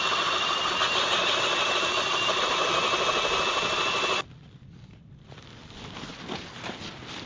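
Power ice auger drilling into lake ice, its motor running with a steady high-pitched whine that stops abruptly about four seconds in. Faint scuffs and clicks follow.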